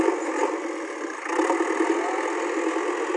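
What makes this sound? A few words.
backhoe loader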